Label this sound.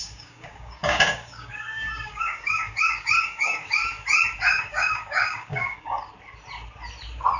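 bird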